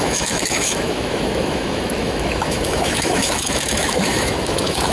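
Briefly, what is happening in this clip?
Shallow creek water trickling, with scattered small splashes and clicks while a hooked trout is reeled in on a spinning rod.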